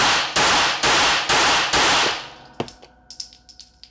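Glock 19 9mm pistol firing five quick shots about half a second apart, each echoing in a small room. Light metallic clinks and ticks follow, the spent brass casings landing and bouncing.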